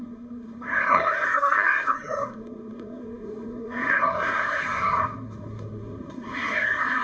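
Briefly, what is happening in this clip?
A cat yowling: six long, drawn-out, wavering calls over a steady low hum.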